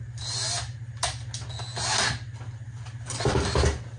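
Cordless drill run in three short bursts against the steel side of a 1956 Vendo 81 Coke machine cabinet, fastening the original ID plate; the last burst is the loudest, with a knock or two. A steady low hum runs underneath.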